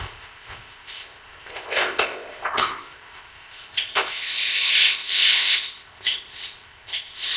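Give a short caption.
Window or balcony door being shut and latched: a run of knocks, clicks and short rustling swishes, over a faint steady hum.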